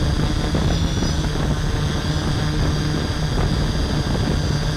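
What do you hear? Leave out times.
Hexacopter's six electric motors spinning 11-inch propellers, a steady multi-tone drone heard from the camera on board the craft.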